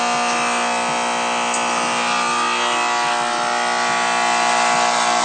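Electric hair clippers with a comb guard buzzing steadily as they cut through a child's short hair. The sound grows slightly louder about five seconds in.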